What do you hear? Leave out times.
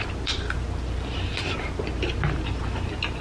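Close-miked chewing and wet mouth sounds of someone eating king crab meat.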